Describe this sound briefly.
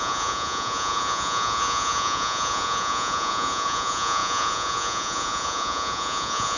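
Ultrasonic dental scaler running against the teeth, a steady high whine over a hiss, as it chips off heavy tartar.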